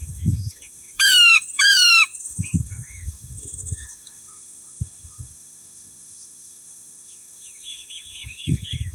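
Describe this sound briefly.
Alexandrine parakeets giving loud, harsh screeching calls.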